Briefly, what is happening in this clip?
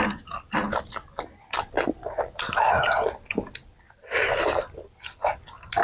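Close mouth sounds of eating: chewing and gnawing cooked chicken meat off the bone, with irregular sharp clicks and short wet bursts.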